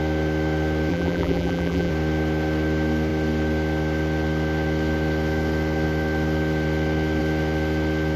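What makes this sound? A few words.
outboard motor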